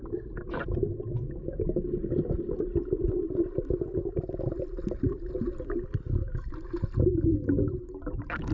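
Muffled sound of a camera held underwater: water rushing and bubbling against the housing, with a steady low wash and constant crackling clicks. Sharper splashes come near the end as the camera nears the surface amid bubbles.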